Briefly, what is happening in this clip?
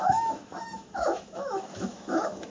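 A litter of 20-day-old German Shepherd puppies whimpering and squeaking, many short high calls in quick succession, with scattered sharp clicks among them.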